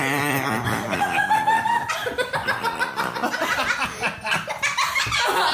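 Several people laughing hard. It opens with one long, wavering laugh, then breaks into choppy chuckles and giggles.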